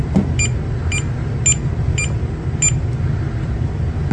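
FNIRSI S1 multimeter's piezo beeper giving five short beeps, about two a second, in non-contact voltage mode as it is held against live mains cables, then falling silent. This is the meter's NCV alarm picking up the mains voltage only intermittently, which the reviewer calls not doing a great job. A couple of handling knocks, the louder one near the end, over a steady low hum.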